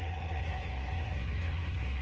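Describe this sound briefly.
Railway level-crossing warning alarm sounding while the crossing is closed.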